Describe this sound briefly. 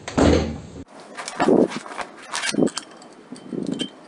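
Handling noises from tools and objects.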